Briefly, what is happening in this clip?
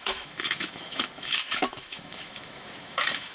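Dry wood and sticks cracking and snapping in a string of irregular sharp cracks.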